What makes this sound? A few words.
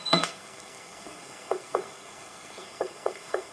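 wrench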